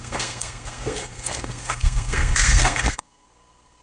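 Handling and rubbing noise on a body-worn microphone: faint rustles and small knocks, then louder rubbing and knocking with a heavy low rumble about two seconds in. The sound cuts off abruptly just after three seconds.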